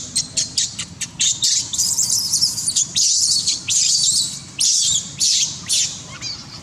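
Infant macaque squealing in a rapid series of short, high-pitched cries, about three a second, busiest in the middle of the stretch.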